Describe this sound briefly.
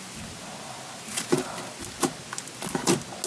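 Fingers poking and squeezing slime, giving a dense, irregular run of short clicks.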